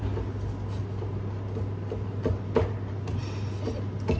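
A steady low hum with a few soft clicks and taps, the sharpest about two and a half seconds in, again just after, and near the end.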